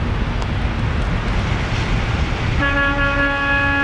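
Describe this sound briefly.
Street traffic rumbling through slush, with wind on the microphone.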